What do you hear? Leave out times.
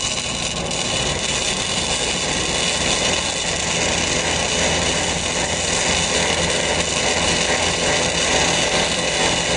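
Flux-core wire-feed welding arc sizzling steadily without a break as a continuous bead is laid on structural steel plate.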